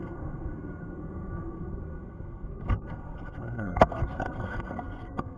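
Steady low outdoor background rumble, with a few sharp clicks and knocks in the second half, the loudest about four seconds in.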